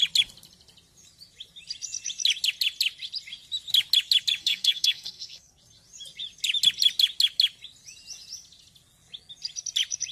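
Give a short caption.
Bar-winged prinia (ciblek) singing.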